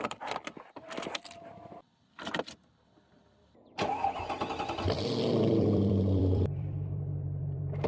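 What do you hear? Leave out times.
Clicks and knocks of a car door handle and door opening.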